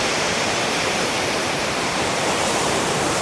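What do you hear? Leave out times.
Ocean surf breaking on a sandy beach: a steady wash of noise that swells and eases gently as the waves break and run up the shore.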